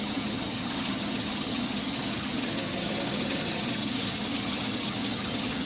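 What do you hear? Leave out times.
Palm oil mill threshing-station machinery and conveyors running: a loud, steady industrial din with a constant low hum and a strong high hiss.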